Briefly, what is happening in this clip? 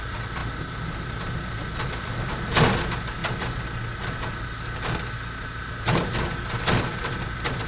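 Engine and road noise inside a moving vehicle's cabin.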